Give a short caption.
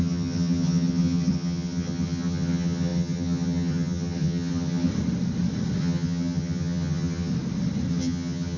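Large diesel engine running steadily with a constant low drone.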